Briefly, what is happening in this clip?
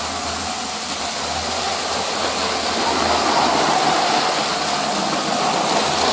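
Battery-powered LEGO train motors whirring as the trains run on plastic track, with a few sharp knocks along the way.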